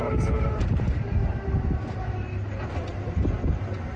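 Low, irregular rumble on a phone microphone outdoors, typical of wind buffeting the mic, with faint voices in the background.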